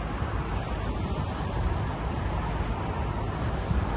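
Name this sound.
traffic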